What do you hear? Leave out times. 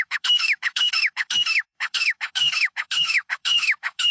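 Caged teetar (francolin) calling.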